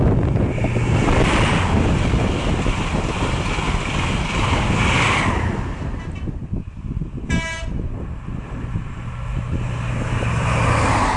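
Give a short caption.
An InterCity 125 High Speed Train with Class 43 diesel power cars approaches and passes at speed.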